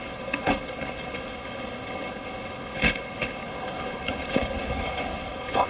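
Handling noise from a hand-held camera: faint scattered rustles, with one sharp click about half a second in that is the loudest sound, and a short rustle a little past the middle.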